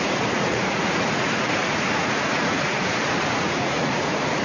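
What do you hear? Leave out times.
Violent hailstorm: a loud, dense, unbroken rush of hail and wind-driven precipitation.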